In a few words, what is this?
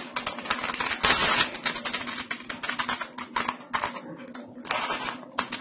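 paper and scissors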